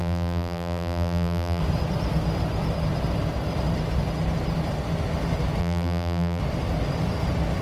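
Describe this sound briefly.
Cabin noise of a 1992 Mercedes-Benz 350GD at highway speed, around 120 km/h: the steady drone of its 3.5-litre turbo-diesel straight-six mixed with road and wind noise, strongest in the low end, with a thin steady high whine over it.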